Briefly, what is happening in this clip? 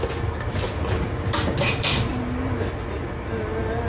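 Metal spoon clinking and scraping against a ceramic bowl as a child stirs a topping mixture.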